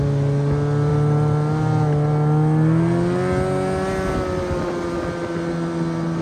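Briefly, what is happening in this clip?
Snowmobile engine running steadily under load while towing a loaded sled.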